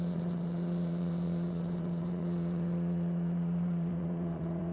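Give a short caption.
Honda CBR600RR inline-four sportbike engine through a Toce aftermarket exhaust, running under way at a steady cruise.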